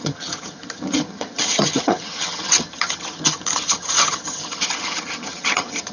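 Origami paper being folded and tucked by hand: scattered faint crinkles and rustles, with a few sharp little clicks as the paper is creased and pressed down.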